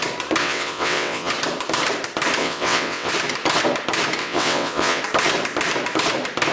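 Title Boxing GYRO Balance 5x8 speed bag being punched, its leather body rattling off the rebound platform in a fast, steady, unbroken rhythm of sharp thuds.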